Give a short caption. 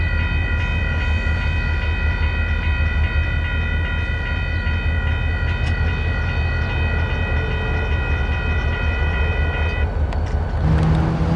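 Grade-crossing warning bell ringing steadily over a low rumble.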